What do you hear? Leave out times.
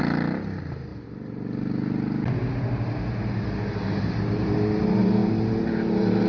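Motorcycle engines as several bikes in turn ride through tight hairpin bends, the note rising and falling as each one slows into the curve and accelerates out.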